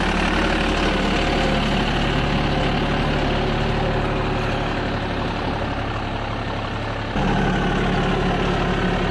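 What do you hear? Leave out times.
Deutz-Fahr tractor's diesel engine running steadily as it pulls a laser land leveller across tilled soil.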